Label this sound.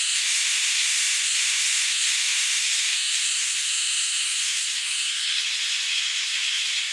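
river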